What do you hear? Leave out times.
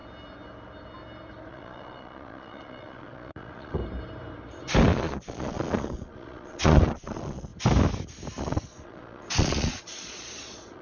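Pneumatic bead breaker's air cylinder being cycled by its hand valve: repeated short hisses of compressed air as the ram is driven out and let back.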